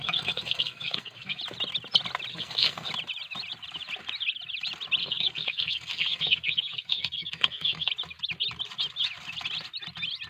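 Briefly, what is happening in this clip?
A brood of newly hatched chicks peeping nonstop, many short high chirps overlapping into a dense chorus.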